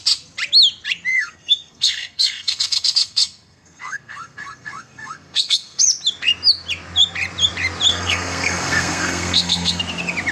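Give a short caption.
Long-tailed shrike (cendet) calling: a run of quick sharp chirps.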